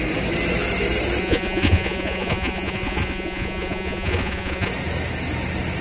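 A vehicle engine running close by: a steady low rumble under general city street noise.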